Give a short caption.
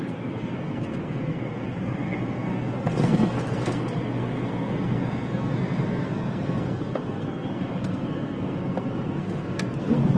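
Heard from inside the cab of a moving tractor-trailer: the diesel engine and tyres running steadily on the road.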